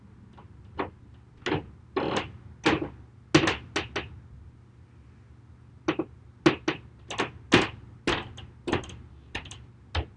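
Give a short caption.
Fine paintbrush tapping and dabbing on a stretched canvas: scattered light clicks and taps, some coming in quick clusters, over a quiet room.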